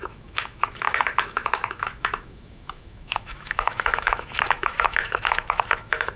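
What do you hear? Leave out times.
Mechanical keyboard keys pressed in quick flurries close to the microphone.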